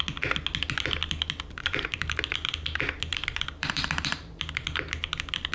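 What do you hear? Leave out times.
Steady typing on a Mode80 tenkeyless custom mechanical keyboard fitted with lubed and filmed Alpaca V2 linear switches and GMK keycaps: fast, continuous key presses with a few short pauses. This is a typing sound test of a freshly built board, and the builder feels its stabilizers need a little more lube.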